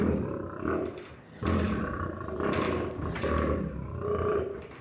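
Male lion vocalizing: a run of about four rough calls with short breaks between them.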